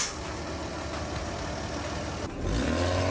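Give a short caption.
Car engine starts and runs with a loud exhaust.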